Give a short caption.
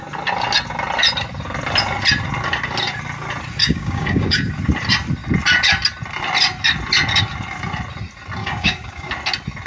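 Geared borewell pump lifting winch at work, its gear teeth and ratchet pawl clicking irregularly as the rope and pump pipe are hauled up out of the borewell.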